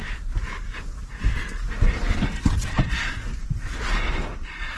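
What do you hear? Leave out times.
A person breathing hard while crawling through a tight dirt mine passage.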